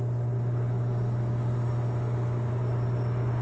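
Aquarium pump humming steadily at one low, even pitch, with a faint hiss above it.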